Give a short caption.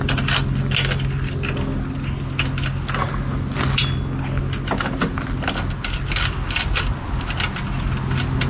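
Small metal hardware clinking and clicking by hand: a bolt, washers and a nut being fitted to mount a work light.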